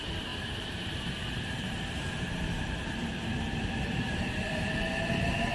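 A JR West 227 series electric multiple unit gathering speed along the platform. Its traction motors whine in several tones that glide upward in pitch over a rumble of wheels on rail, getting louder toward the end.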